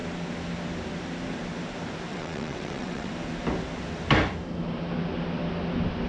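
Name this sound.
jigsaw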